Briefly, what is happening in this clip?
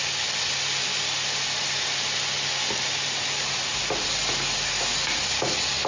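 Tomato chunks sizzling as they fry in a pan, stirred with a wooden spatula.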